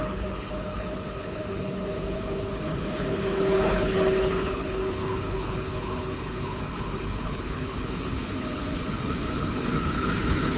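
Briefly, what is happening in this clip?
Electric train running past.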